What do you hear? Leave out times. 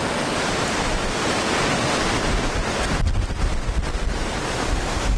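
Strong gusting wind rushing through trees and buffeting the microphone, a loud, dense rush with a heavy low rumble throughout.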